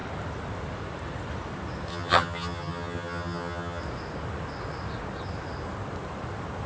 Avigdor HaMeiri St, Jerusalem - Botanical Garden Jerusalem
Botanical Garden Jerusalem
Water, Highway in distance, Dog barking in distance.